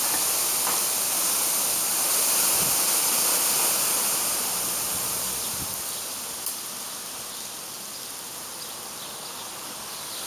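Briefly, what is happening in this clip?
Storm of heavy rain and strong wind.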